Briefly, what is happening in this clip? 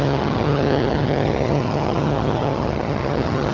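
Steady rush of surf and wind, with wind buffeting the microphone.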